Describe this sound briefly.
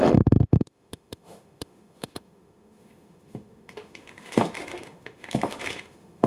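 Handling noise from a metal snack can being gripped and turned by hand.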